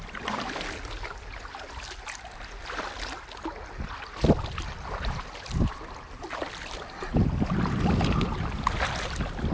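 Kayak paddle strokes splashing and dripping in the river water, with two short low thumps midway and a louder low rumble from about seven and a half seconds in.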